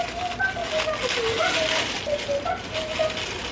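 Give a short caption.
Thin plastic packaging crinkling and rustling as a small item is handled and pulled out of its bag.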